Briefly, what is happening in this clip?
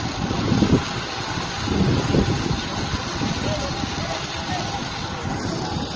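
Steady rushing wind and rumble on the microphone during a sky-cycle ride along a high steel cable.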